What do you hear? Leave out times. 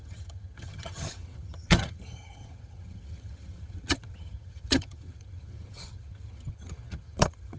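Handling noise from a phone rubbing and knocking against a fabric work jacket: scattered clicks and thumps.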